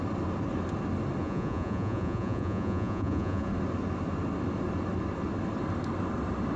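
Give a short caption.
Steady road and engine noise heard from inside a moving car's cabin.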